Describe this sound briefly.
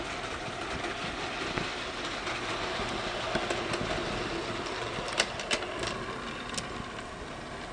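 HO-scale model steam locomotive running along the layout track: a steady motor and wheel running noise with scattered clicks from the wheels over rail joints.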